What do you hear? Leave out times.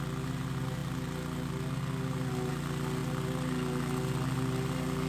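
Lawn mower engine running steadily while mowing overgrown grass, its hum growing slightly louder over the stretch.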